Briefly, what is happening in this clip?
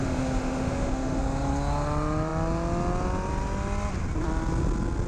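1982 Kawasaki GPZ1100's air-cooled inline-four, fitted with a Kerker exhaust, pulling hard under acceleration.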